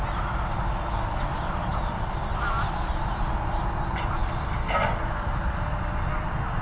Moorlinse, Berlin Buch - near the pond, ambience
08:19 Moorlinse, Berlin Buch